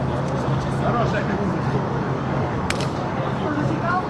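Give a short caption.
Outdoor ambience.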